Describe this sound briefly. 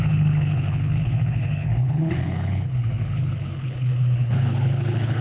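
Ford 6.0-litre Power Stroke V8 turbo-diesel running and revving in several short clips that start and stop abruptly.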